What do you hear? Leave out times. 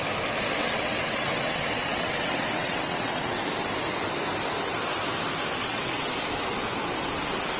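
Waterfall cascading over several rock ledges into a pool.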